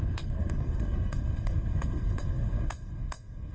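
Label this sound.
hand handling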